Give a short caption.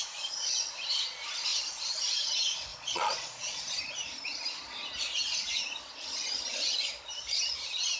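Rainbow lorikeets chattering and screeching continuously in a dense stream of high, shrill calls.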